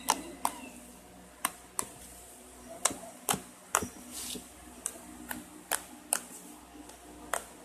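Hands squeezing and poking soft blue slime, giving an irregular run of sharp sticky clicks and pops, about two a second.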